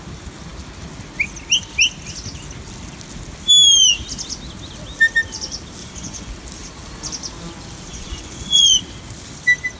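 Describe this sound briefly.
A shepherd's whistle commands to a working border collie.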